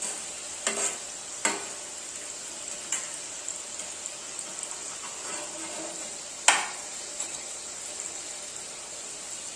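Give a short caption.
Oil sizzling steadily around semolina litti balls deep-frying in a pan.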